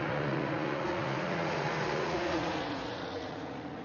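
Two drag-racing cars accelerating hard down the strip at full throttle, their engine notes running high. About two and a half seconds in the pitch drops, and the sound then fades as the cars pull away.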